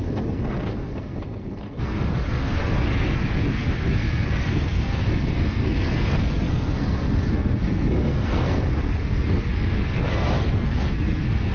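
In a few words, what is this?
motorcycle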